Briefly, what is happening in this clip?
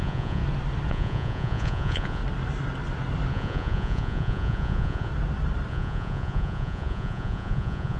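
Cabin noise inside a Porsche 911 Carrera at autobahn speed: steady rumble from the flat-six engine, tyres and wind.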